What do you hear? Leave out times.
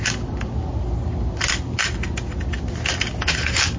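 Hard plastic toy parts clicking and knocking as a Hot Wheels track launcher is handled: a string of irregular sharp clicks.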